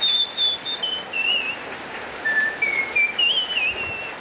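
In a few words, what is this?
whistling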